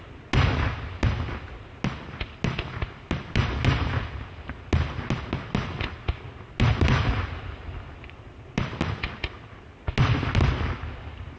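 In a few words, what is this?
fireworks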